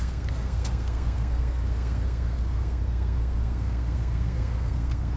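Wind buffeting the microphone in a steady low rumble, with the sea washing over the rocks beneath it and a single light click about half a second in.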